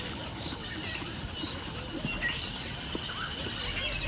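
Natural bush ambience: scattered short bird chirps over a faint, steady high-pitched tone and a low background hiss.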